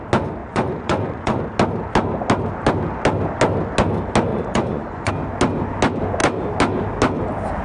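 Hammer tapping on the sheet-metal flashing of a dormer roof vent in a steady run of sharp strikes, about two or three a second, stopping shortly before the end. The strikes are bending the vent's upturned lips down flat so that shingles will lie flat over them.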